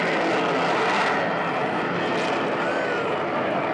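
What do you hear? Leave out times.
Rocket booster of a ship-launched Tomahawk cruise missile burning as it climbs away: a loud, steady rushing noise that starts suddenly and holds without a break.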